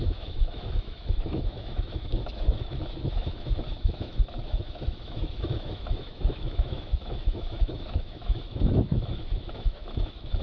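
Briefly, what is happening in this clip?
Mountain bike ridden up a muddy climb: a steady rumble of wind and jostling on the camera microphone, with a few knocks from the bike.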